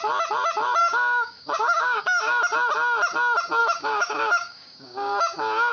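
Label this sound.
goose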